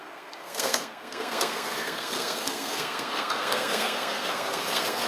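A short plastic clatter about half a second in, then the steady whir of small electric slot car motors with fine ticking as HO slot cars run on the plastic track.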